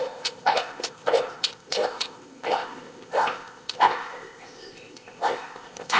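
A dog barking repeatedly, about one bark every two-thirds of a second, with a short pause about halfway.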